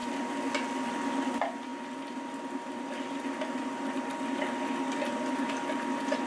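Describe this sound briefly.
Thick canned coconut milk poured and dropping into a pot of curry paste cooking on high heat, over a steady sizzling bubble, with a few light knocks.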